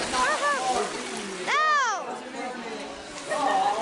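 Water splashing and sloshing as people move about in a swimming pool, with voices calling out over it. The loudest sound is a single high call that rises and falls, about two seconds in, after two shorter calls near the start.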